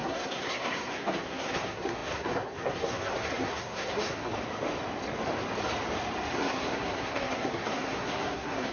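Empty intermodal well cars of a Norfolk Southern freight train rolling past. Steel wheels rumble and rattle steadily on the rails, with repeated clicks as the wheels cross rail joints.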